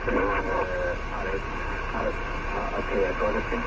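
A voice received in single-sideband on the 6-metre band through a ham radio's speaker. The audio is narrow and thin, cut off above about 3 kHz, with a steady hiss under it.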